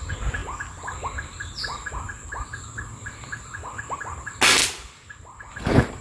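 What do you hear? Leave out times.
Air rifle fired several times at an iguana in a palm.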